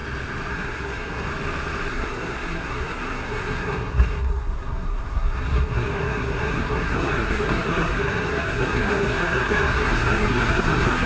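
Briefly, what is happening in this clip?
Wind rushing over a helmet-mounted camera with a motorcycle engine running underneath while riding on a road.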